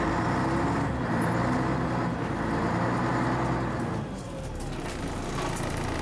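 Scania N113 double-decker bus's six-cylinder diesel engine running as the bus drives, heard from inside the upper deck. A steady engine note with a low rumble dips briefly a little under four and a half seconds in, then picks up again.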